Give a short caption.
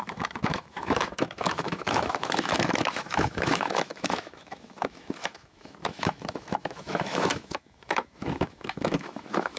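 Clear plastic blister packaging and its cardboard backing crinkling and crackling as they are handled and pried apart by hand, in a dense, irregular stream of crackles with a few brief pauses.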